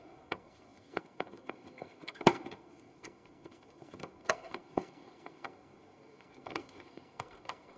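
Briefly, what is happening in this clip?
Plastic push clips being pried up and pulled out of a plastic trim cover with a metal panel clip tool.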